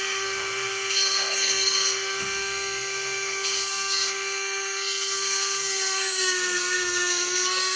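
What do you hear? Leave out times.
Jeweller's rotary handpiece spinning a small ball bur against a silver ring. It gives a steady high whine, with bursts of gritty grinding each time the bur bites the metal.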